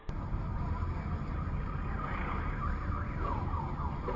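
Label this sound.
vehicle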